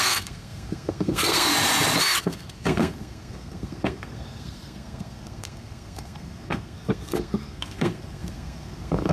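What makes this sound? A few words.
drill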